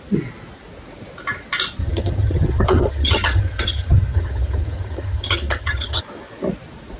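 Scattered light clicks and taps at irregular intervals, with one loud, low thump about four seconds in.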